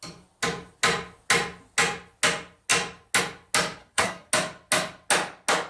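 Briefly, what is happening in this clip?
Hammer pounding on the wood framing overhead.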